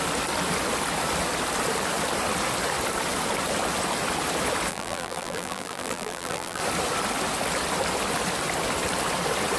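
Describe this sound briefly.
Shallow river running over rocks in a riffle: a steady rush of flowing water.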